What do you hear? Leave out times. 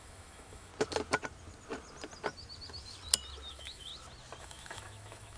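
Sharp clicks and knocks of camera gear being handled as a teleconverter is fitted to a telephoto lens, over a steady low hum.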